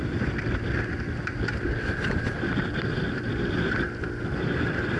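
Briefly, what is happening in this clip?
Small open motorboat running at speed through rough chop, with steady engine and water noise and wind on the microphone.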